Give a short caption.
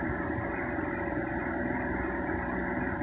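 Steady vehicle running noise, with a constant faint high whine over it; it starts just after a short gap of silence.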